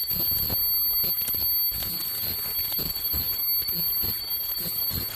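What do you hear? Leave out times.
High-speed KN95 mask-making machine running: a rapid, uneven clatter of knocks and clicks from its linkages and chain drive over a steady high-pitched whine.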